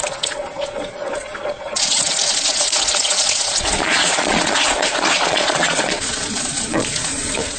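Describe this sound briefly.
A silicone spatula stirring and scraping a thick fruit puree in a nonstick pan as it cooks down, with soft bubbling and small clicks against the pan. The sound changes abruptly a few times.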